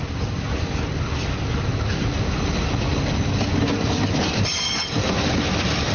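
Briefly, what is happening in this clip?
KAI diesel-electric locomotive approaching and passing close by.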